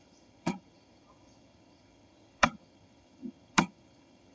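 A handful of single computer mouse clicks, spaced irregularly, over quiet room tone.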